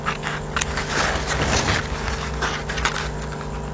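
Scissors cutting through green coloured paper: a string of short snips.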